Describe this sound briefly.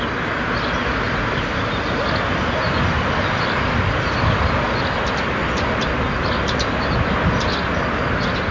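Steady outdoor background rumble, with scattered short bird chirps over it.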